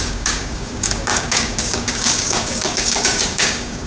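A tarot deck being shuffled by hand: a quick, irregular run of cards clicking and snapping against each other, several a second.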